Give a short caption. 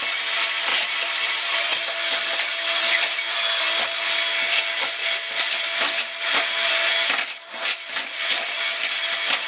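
Mini excavator's hydraulic breaker hammering and breaking out masonry walls, dense irregular knocks and crumbling debris over the machine's steady running.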